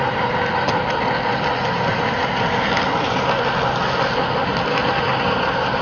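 Steady running noise of O scale model trains on a large layout: electric motors and wheels on track, with a few faint clicks.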